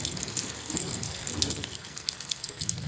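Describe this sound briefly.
Heavy rain falling on broad leaves and splashing into water pooled in a planter: a dense, continuous stream of small drop impacts.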